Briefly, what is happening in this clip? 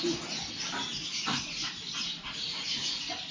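Birds chirping in the background, with a few light clicks and rattles from a wire dog crate as a hand reaches into it.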